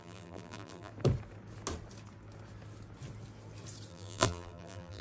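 Plastic safety box cutter slitting the packing tape along a cardboard box's seam, with scratchy scraping and a few sharp knocks and taps from handling the box and cutter.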